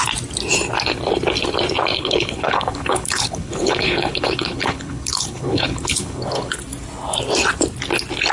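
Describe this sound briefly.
Close-miked mouth sounds of eating black bean sauce noodles (jjajangmyeon) with chopsticks: slurping strands in and chewing, a dense irregular run of wet smacks and bites with brief pauses.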